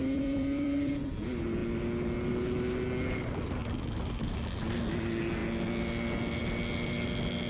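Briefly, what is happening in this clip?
Yamaha RX-King 135 cc two-stroke single-cylinder motorcycle engine under way. Its note climbs in pitch as it accelerates and steps down at each gear change, several times over.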